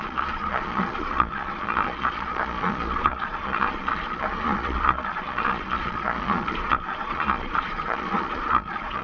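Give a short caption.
Water jets from a Siemens dishwasher's spray arms spraying and splashing over the dishes and racks inside the tub during the wash cycle: a steady rush of water.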